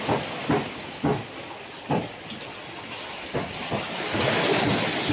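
Sea water washing against rocks, a steady hiss that swells about four and a half seconds in, with a few soft knocks scattered through it.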